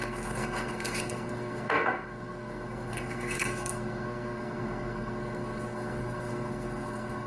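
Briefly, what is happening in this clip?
Spice jars being handled over a metal baking sheet.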